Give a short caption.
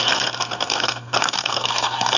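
Small clear plastic bag crinkling and rustling as fingers work it open and pull a keyring out of it, stopping briefly a few times.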